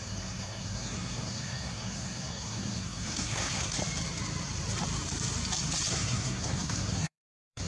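Steady outdoor background noise, a low rumble with a high hiss, with a cluster of brief scuffs and clicks in the middle. The sound cuts out for a moment near the end.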